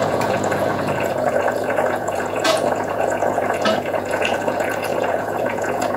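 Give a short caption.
Aquarium water bubbling and trickling steadily, with a low steady hum beneath and a few faint clicks.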